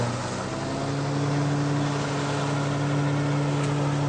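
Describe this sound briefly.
Sonalika 60 RX tractor's diesel engine running steadily at high speed, driving a forage chopper.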